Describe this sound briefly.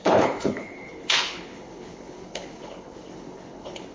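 Hammer blows on metal, staking and peening the rod end of a Cummins ISX VGT turbo actuator.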